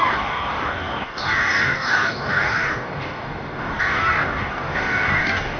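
A crow cawing about five times in short, harsh calls, two close together early on and three more in the second half, over a low steady background hum.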